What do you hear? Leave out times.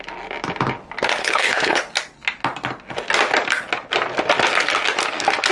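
Thin clear plastic blister tray crackling and creaking as it is flexed and toy figures are popped out of its moulded slots, in dense runs of crackles with brief lulls.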